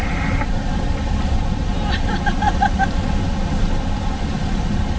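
Steady rush of airflow and low rumble inside a glider cockpit during aerobatic manoeuvres. About halfway through comes a brief run of short, evenly spaced high tones.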